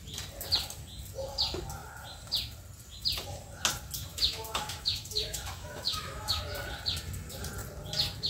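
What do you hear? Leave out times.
Small birds chirping.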